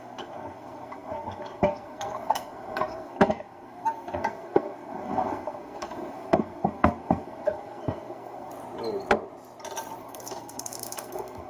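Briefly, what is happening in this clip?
Hand-cranked wire stripping machine being turned as insulated wire feeds through its blade and rollers: irregular clicks and knocks from the mechanism, with no steady rhythm.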